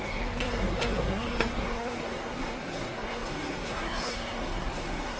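A double-decker bus's diesel engine idling with the bus at a standstill, a steady low hum with a few light clicks and rattles about a half to one and a half seconds in.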